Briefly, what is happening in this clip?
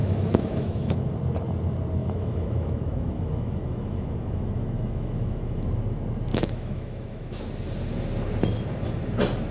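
Bus diesel engine running under way, heard from inside the passenger saloon.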